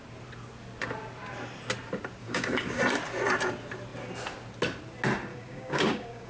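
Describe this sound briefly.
Irregular clicks and knocks of a plastic Titanic model being handled, its parts tapping and rattling under the fingers.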